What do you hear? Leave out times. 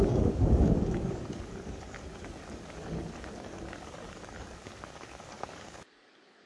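Close thunder over steady rain.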